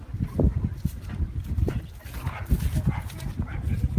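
A horse cantering on grass, its hooves landing as dull, irregular thuds, with a low rumble of wind on the microphone.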